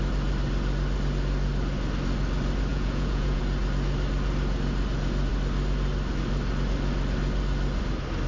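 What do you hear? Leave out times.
Komatsu D85E bulldozer's six-cylinder diesel engine running cold, now firing on all six cylinders after an injector rebuild.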